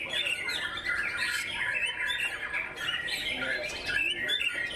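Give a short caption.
White-rumped shamas (murai batu) singing a rapid, unbroken stream of varied whistles, trills and chatter, several caged birds overlapping.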